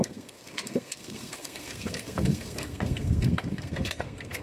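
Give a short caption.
Metal tools and parts clinking and rattling by hand.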